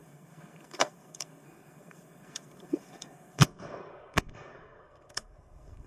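Shotgun fired twice close by, about three-quarters of a second apart, the first shot the loudest, with echo rolling after each. Fainter single shots from other guns sound farther off before and after.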